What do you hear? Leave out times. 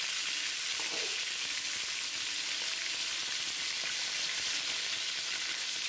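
Chicken pieces sizzling steadily in hot oil in a metal wok as they brown, with a few light clinks of a metal slotted spoon against the pan.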